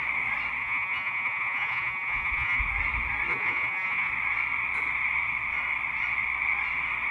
Soundscapes > Nature
Frogs around Warehouse with Geese Migrating Above
Nature recording in the redwoods using Tascam dr-05 field recorder